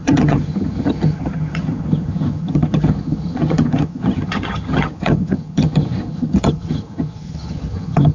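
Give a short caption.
A 7mm socket on a short extension clicking and tapping against a trim bolt as it is turned by hand to take the bolt out. The clicks are scattered.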